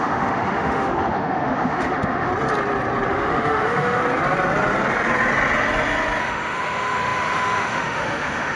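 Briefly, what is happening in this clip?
Electric motor and geartrain of a Traxxas TRX-4 RC crawler whining, the pitch rising and falling with the throttle, over the scrape of its tyres on ice and rock.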